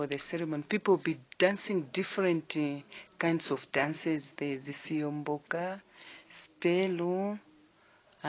Mass Media Centre, ZNBC, Lusaka, Zambia - Kumbuka, crossing the Zambezi...
Mrs. Namunkolo continues describing in detail the “Kumbuka” ceremony of the Lozi people a ritual crossing of the Zambezi river twice a year by the King and the royal household…
The entire playlist of recordings from ZNBC audio archives can be found at: